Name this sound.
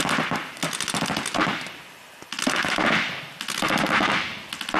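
paintball marker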